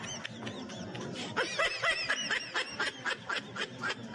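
High-pitched snickering laughter in quick, short bursts, with rapid little clicks mixed in.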